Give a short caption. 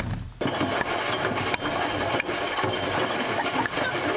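Hotpoint front-loading washing machine running with a thick glass jar tumbling in the drum.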